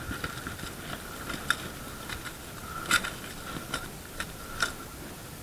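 Scattered light clicks and taps, irregular and a few seconds apart, over a faint steady high-pitched tone.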